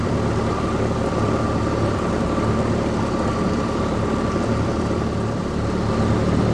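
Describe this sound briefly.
Outboard motor of a coaching launch running at a steady pace.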